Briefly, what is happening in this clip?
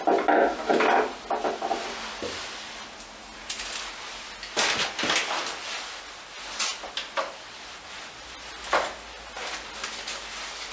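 Hands working leaves, stems and twigs into a flower arrangement.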